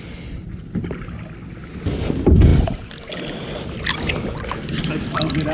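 Magnet-fishing rope being hauled up by hand out of the river beside a plastic kayak, with one brief loud knock about two seconds in.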